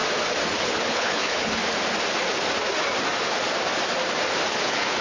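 Steady rushing, splashing water noise from several swimmers racing in a pool.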